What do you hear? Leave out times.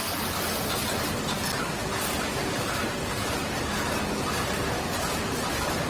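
Müller Martini Ventura Connect book sewing line running: a steady mechanical clatter of the gathering, conveying and sewing machinery.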